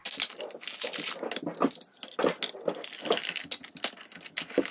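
Hand-cranked rotary drum grater shredding a block of cheddar cheese: the plastic crank turning and the drum scraping through the cheese in a run of irregular crunching clicks.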